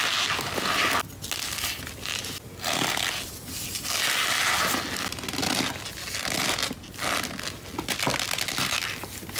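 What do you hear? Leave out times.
Cornstarch-coated blocks of gym chalk squeezed and crumbled by hand.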